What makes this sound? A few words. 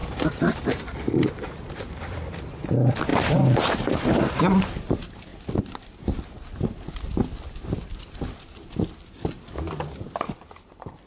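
puppy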